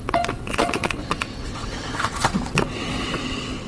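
Light clicks and taps of a small plastic RC crawler truck being picked up, handled and set down on a workbench: a few sharp clicks in the first second, then scattered softer ticks.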